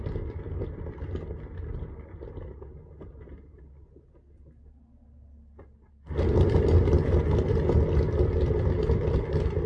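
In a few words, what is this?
turntable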